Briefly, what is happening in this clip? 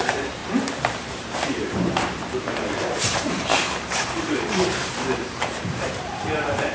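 Indistinct voices of several people talking in a large room, with scattered short sharp knocks and rustles of bodies moving on training mats.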